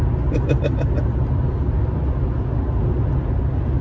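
Car cabin noise at highway speed: a steady low engine and road drone.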